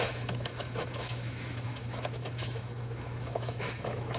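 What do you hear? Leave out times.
Small clicks and taps of a screwdriver and stiff wire being worked into a spring-clamp terminal block inside a solar inverter's wiring compartment.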